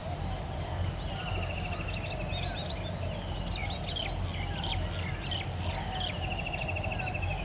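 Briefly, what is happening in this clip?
Steady high-pitched drone of insects.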